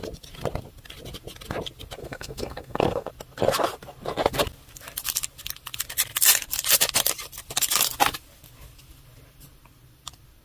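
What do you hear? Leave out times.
Paper and card being handled: intermittent rustling, crinkling and small taps as photobook pages, photocards and a folded paper poster are moved.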